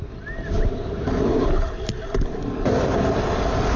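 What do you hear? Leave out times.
A pro scooter rolling along.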